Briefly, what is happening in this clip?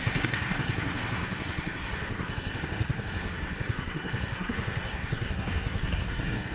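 CH-47 Chinook tandem-rotor helicopter hovering low, its rotors and turbine engines making a steady drone with a high whine over it.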